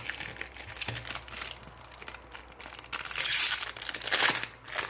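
Foil trading-card packet crinkling in the hands and being torn open, with the loudest crackling bursts in the second half.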